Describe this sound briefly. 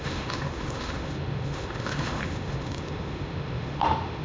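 Hot vinegar brine poured from a stainless steel pot through a plastic canning funnel into glass mason jars of green tomatoes: a faint trickling pour, with a few sharp knocks as the funnel and pot are moved from jar to jar.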